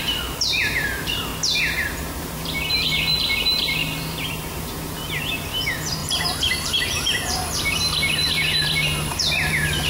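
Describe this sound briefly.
Songbirds singing in the riverside woods.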